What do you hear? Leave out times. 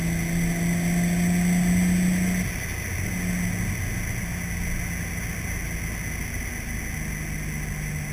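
Car engine heard from inside the cabin while driving.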